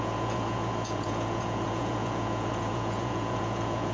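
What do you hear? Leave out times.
Steady hum and hiss of a running appliance, with a faint constant high whine and no change in level.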